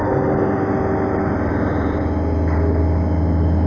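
Steady low mechanical hum of brewery machinery, with a few held tones, its deepest part growing a little stronger about a second in.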